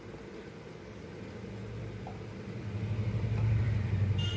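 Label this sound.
vehicle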